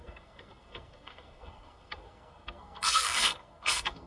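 Hand tool working among parts in a car's engine bay: faint clicks, then a loud half-second scrape about three seconds in and two shorter scrapes near the end.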